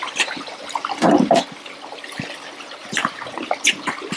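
A coiled rubber power cord being unwound by hand and dropped in loops onto stone paving: a handful of soft scuffs, rustles and light slaps, the loudest about a second in.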